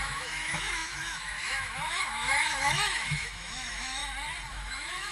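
Engines of several 1/8-scale RC buggies racing at once, their pitch rising and falling as they speed up and slow down around the track, loudest about halfway through.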